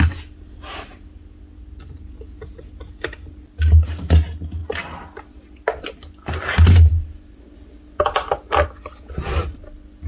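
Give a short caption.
Bosch GSH4 demolition hammer's plastic housing and small parts being handled and fitted on a workbench: scattered clicks and knocks.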